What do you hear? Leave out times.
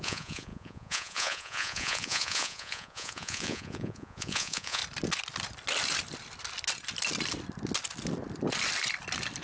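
Dr. Martens steel-toe boots stamping and grinding on the broken plastic of a toy tram on asphalt.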